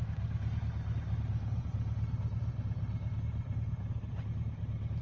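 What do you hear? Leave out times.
1979 Suzuki GS1000S Wes Cooley's air-cooled inline-four engine idling steadily through its original exhaust.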